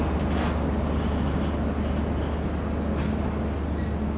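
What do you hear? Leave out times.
A long passenger train rolls slowly into the platform.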